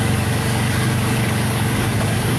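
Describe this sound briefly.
Suzuki Esteem 1.3 engine idling steadily, its fan belt running while candle wax is rubbed onto it to cure a belt squeal.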